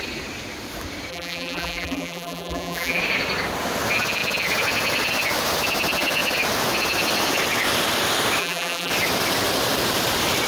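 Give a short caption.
Frogs calling.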